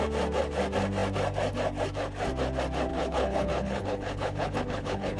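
Fresh sweet-corn cobs rubbed back and forth on a punched-hole aluminium grater, a fast, even rasping rhythm of scraping strokes as the kernels are grated to a pulp.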